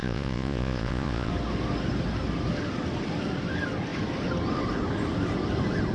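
Ocean surf washing and breaking over a rocky shoreline, with wind buffeting the microphone: a steady, even rushing noise.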